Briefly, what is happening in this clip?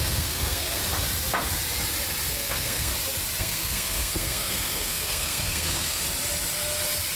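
Steady, loud hiss of steam from a Peckett 0-4-0 saddle tank steam locomotive running slowly in.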